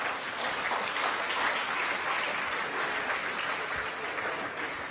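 Audience applauding, the clapping building over the first couple of seconds and starting to die away near the end.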